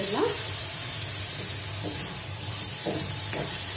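Chopped vegetables sizzling in hot oil in a metal kadai, stirred with a long metal ladle that scrapes the pan a few times in the second half.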